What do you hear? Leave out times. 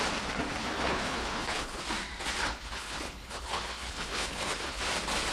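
Silver bubble-wrap packaging crinkling and rustling continuously as it is handled and unwrapped by hand.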